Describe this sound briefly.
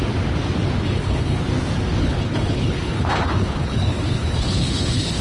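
Gypsum board production line machinery and roller conveyors running with a steady hum.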